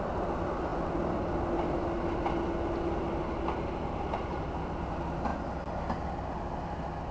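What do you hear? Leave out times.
PKP class SP42 diesel locomotive's engine running as it approaches and passes close by hauling a coach, growing louder as it comes nearer.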